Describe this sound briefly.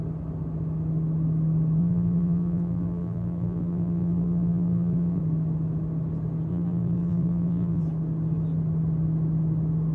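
Cabin noise of a small turboprop aircraft in flight, heard from inside the passenger cabin: a steady, loud propeller and engine drone with a strong low hum over a constant rumble.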